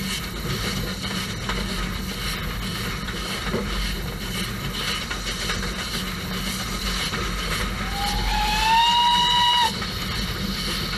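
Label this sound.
steam whistle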